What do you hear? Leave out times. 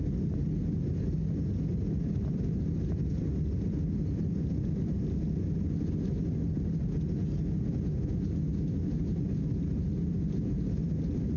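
Airbus A320-200 cabin noise during the takeoff run and climb-out: the jet engines at takeoff thrust make a loud, steady low rumble, heard from inside the cabin by a window.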